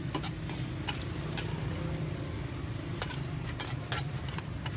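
Metal ladle clanking and scraping against a steel wok during stir-frying, in irregular sharp strikes that come faster in the second half, with a steady low rumble of traffic underneath.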